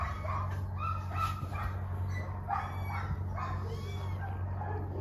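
Young kittens mewing, a series of short high calls, over a steady low hum.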